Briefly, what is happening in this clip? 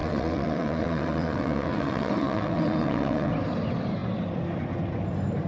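A rear-loader garbage truck's engine running steadily as the truck moves slowly past.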